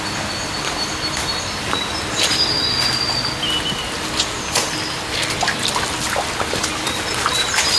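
Woodland ambience: small birds chirping in short high whistles over a steady rushing background, with scattered sharp clicks and crunches.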